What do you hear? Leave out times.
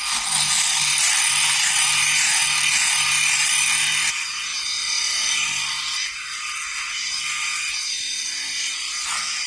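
Philips S9000 rotary electric shaver running steadily with a high buzz while shaving the upper lip.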